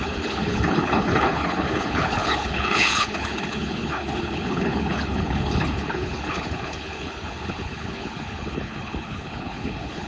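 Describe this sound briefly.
Heavy construction machinery's diesel engine running steadily.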